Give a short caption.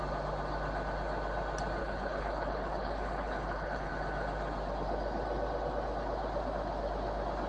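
GWR Hitachi Class 802 bi-mode train's underfloor diesel engines idling steadily at the platform, a constant low hum with a high whine over it.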